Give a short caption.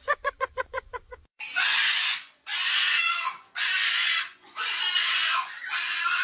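A small dog screaming in distress at being left behind.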